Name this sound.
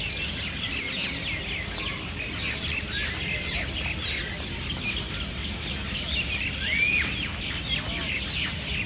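birds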